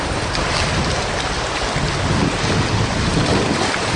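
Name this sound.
wind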